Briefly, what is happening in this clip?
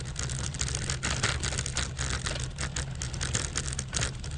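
Road bicycle rattling and juddering over cobblestones: a constant low rumble with fast, unbroken rattling.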